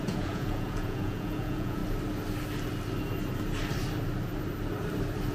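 Steady mechanical hum and rush of a commercial kitchen, with a few light clinks and scrapes of a steel ladle stirring milk in a steel bowl.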